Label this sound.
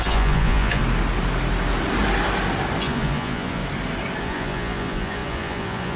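alligator clip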